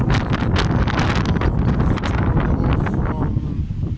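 Wind buffeting the microphone: a loud, continuous rumble with no let-up.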